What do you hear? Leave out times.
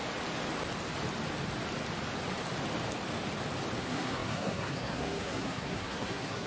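Steady rushing of a swollen, fast-flowing river in flood, its water churning and swirling around bridge pillars after heavy rain.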